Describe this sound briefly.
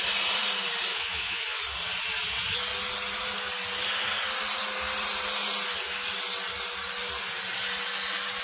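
Hikata angle grinder running steadily with a loud hiss as the edge of a steel meat cleaver is ground against its disc.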